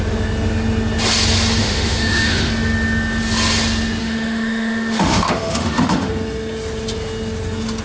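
Steel roll forming machine running with a steady motor hum, with two short hisses early on and two loud metallic clatters about four and a half and five and a half seconds in.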